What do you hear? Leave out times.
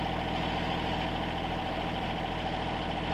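Kubota L3901 compact tractor's three-cylinder diesel engine idling steadily.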